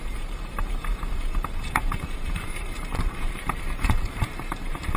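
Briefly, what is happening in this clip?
Mountain bike rolling over a rocky desert dirt and gravel trail, tyres rumbling steadily, with about six sharp knocks and rattles as the bike jolts over bumps.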